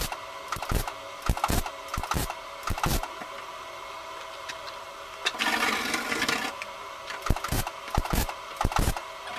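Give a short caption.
MIG welder stitch-welding a thin sheet-metal patch into a van door.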